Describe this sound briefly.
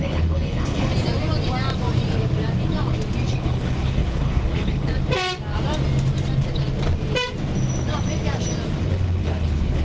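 Bus engine running under load on a winding road, heard from inside the cabin, with short horn toots and passengers chatting faintly in the background.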